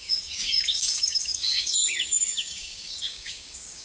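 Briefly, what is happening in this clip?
Several forest birds calling and singing.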